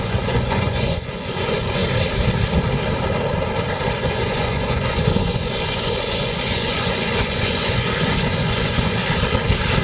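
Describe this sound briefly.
Ferry at sea in strong wind.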